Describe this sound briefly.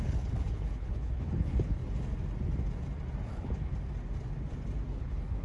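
Car driving: a steady low rumble of tyres on the road and the engine, with some wind noise on the microphone.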